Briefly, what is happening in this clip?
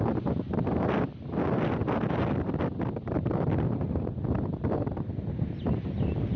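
Strong storm wind gusting hard against the phone's microphone, a loud rushing noise that surges and falls with each gust.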